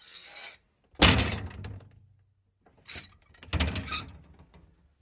Sound effects > Objects / House appliances
Indoor Door with plastic glass window 2
Subject : A door inside the house, with a plasticky glass window. Date YMD : 2025 04 22 Location : Gergueil France Hardware : Tascam FR-AV2 and Rode NT5 microphones in a XY setup Weather : Processing : Trimmed and Normalized in Audacity. Maybe with a fade in and out? Should be in the metadata if there is.